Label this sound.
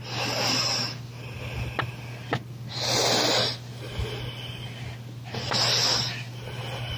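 breathing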